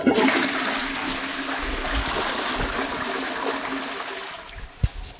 A toilet flush is activated and the water splashes.
splashing, toilet-flush, water